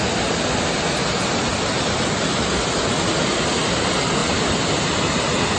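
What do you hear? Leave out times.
Stream water rushing and spilling over rocks in a small cascade, a steady loud hiss.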